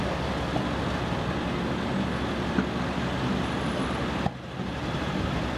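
Engine of an old International Harvester flatbed truck running steadily as it drives along a road, a low drone with road noise. The sound dips briefly about four seconds in.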